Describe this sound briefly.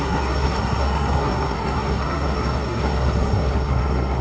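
Heavy diesel dump truck engine running steadily.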